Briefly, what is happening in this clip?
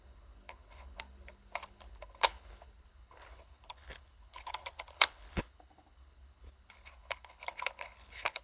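Scattered clicks and light rattles of a plastic hotel key card and its metal key tag and ring knocking against a wall-mounted card slot as the card is put in to switch on the room's power.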